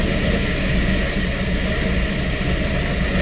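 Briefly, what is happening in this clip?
The B-25 Mitchell's Wright R-2600 radial engines running steadily at idle, heard inside the bomber's fuselage as an even, low rumble.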